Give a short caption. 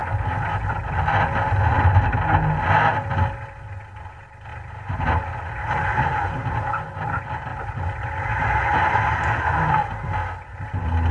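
Suzuki Vitara's engine pulling under load as it crawls over a rough forest track, with knocks and clatter from the bumps, swelling and easing with the throttle.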